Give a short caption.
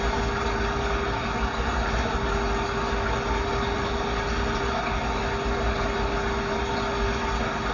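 A steady background hum, one constant mid-pitched tone over a faint even hiss and low rumble.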